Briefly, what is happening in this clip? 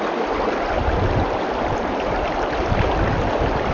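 River water rushing steadily over a shallow, stony bed, with irregular low rumbles underneath.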